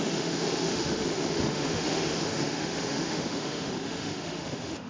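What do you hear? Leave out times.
Boeing 777-300ER jet engines.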